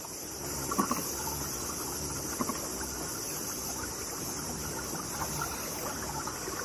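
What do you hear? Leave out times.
Water trickling and lapping against a plastic kayak hull as the kayak moves against the river current, swelling in a loose rhythm, with a couple of light knocks. A steady high insect buzz runs underneath.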